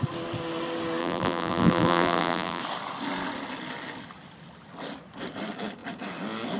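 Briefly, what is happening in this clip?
Brushless motor of a Super Hawaii RC boat, direct drive, whining as the boat runs on the water, its pitch falling and rising with throttle.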